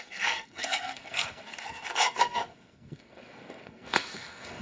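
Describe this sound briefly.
Metal spatula scraping against a cast iron skillet as it works under a pancake to loosen and flip it. It comes in rough runs of scrapes.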